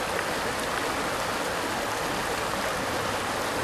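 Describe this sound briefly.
Shallow stream rushing over rocks, a steady wash of running water.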